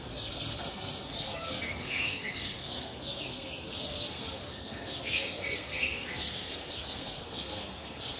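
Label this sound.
bulbul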